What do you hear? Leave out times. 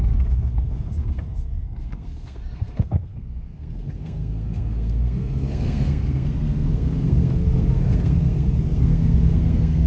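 Car engine and tyre rumble heard from inside the cabin while driving, a steady low drone.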